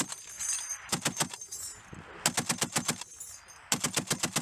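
M2 Browning .50 calibre heavy machine gun firing three short bursts of about five to seven rounds each, roughly a second and a half apart.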